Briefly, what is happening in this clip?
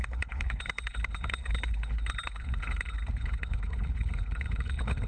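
Wind rushing over the microphone of a camera mounted on a hang glider in flight, a steady rush with heavy low buffeting.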